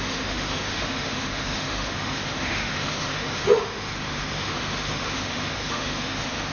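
Steady running water of an aquarium filter, with the low hum of its pump underneath. A brief louder blip about three and a half seconds in.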